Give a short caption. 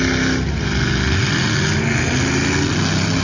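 Demolition derby cars' engines revving hard, their pitch climbing and falling again and again as the drivers rev and let off.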